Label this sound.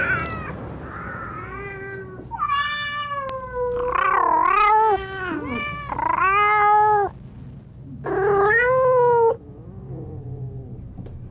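cat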